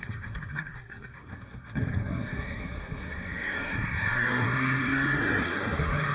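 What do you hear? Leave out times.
Outboard motor on a small motorboat.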